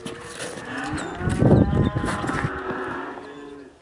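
A cow mooing: one long call of about three seconds, loudest in the middle.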